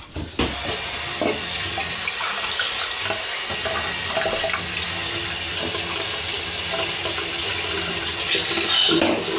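Liquid running out of a clear plastic bottle as someone chugs from it in one long steady pull. It starts about half a second in and stops just before the end, a little louder shortly before it stops.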